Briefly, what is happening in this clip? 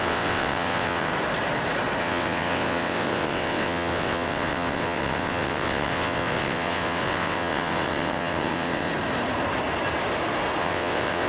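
Freight train passing close by.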